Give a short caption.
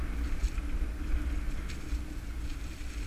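Mountain bike ridden fast down a dirt singletrack, heard through a handlebar-mounted GoPro: steady wind rumble on the microphone with the rattle of the bike and its tyres on the dirt.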